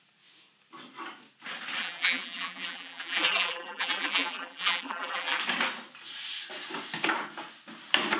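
A hand rummaging among objects on a wooden shelf unit: irregular rattles, scrapes and knocks, with one sharp knock near the end.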